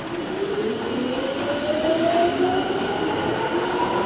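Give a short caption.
Tokyu 8500 series field-chopper-controlled electric train pulling away: its traction motors give a whine that climbs steadily in pitch while the running noise grows louder as it gathers speed.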